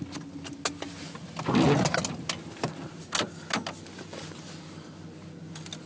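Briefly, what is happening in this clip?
Handling sounds inside a parked car's cabin over a low steady hum.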